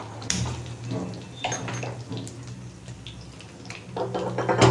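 Handheld spark gas lighter clicking at a gas stove burner as the burner is lit, with a steady low hum under it. About four and a half seconds in, a metal pressure cooker is set down on the burner's pan support with a clatter, the loudest sound.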